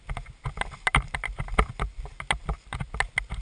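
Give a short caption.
Paraglider wing's nylon fabric rustling and crinkling against a helmet-mounted camera as the bundled wing is carried on foot: a dense, irregular run of crackles over low thumps.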